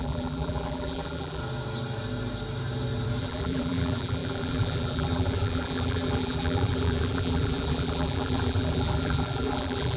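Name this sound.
diesel locomotive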